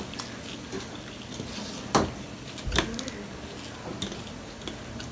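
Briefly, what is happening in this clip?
Close-miked chewing and mouth sounds of a person eating rice by hand.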